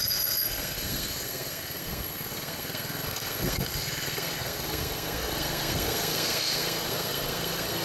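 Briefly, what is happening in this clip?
Steady engine hum and road noise from a vehicle moving slowly along a city street.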